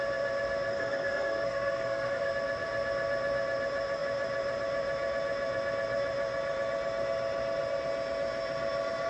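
Steady whine and hum of a motor-generator rig running: a three-phase brushless motor on a high-voltage BLDC controller spinning a Ford F-150 alternator, with a modified sine wave inverter in the circuit. The pitch holds unchanged throughout.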